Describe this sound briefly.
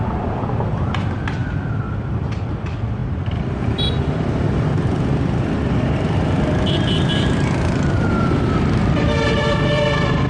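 Convoy escort sirens wailing in slow falling sweeps over city traffic of motorbikes and cars.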